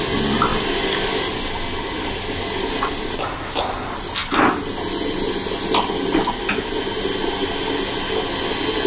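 Steady workshop hiss with a few faint, light metal clicks as the steel tongs and a centre punch are handled on a steel bench, and a slightly sharper tap at the very end.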